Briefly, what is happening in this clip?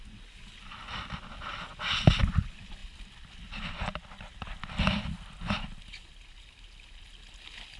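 A netted fish swung aboard a boat.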